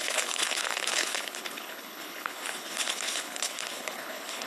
La Vallerie, Champsecret, France - Feuilles forêt dAndaines
I have fun crushing the dead leaves.